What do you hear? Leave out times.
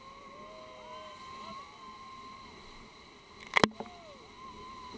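Rushing river whitewater as a raft drops into a big rapid.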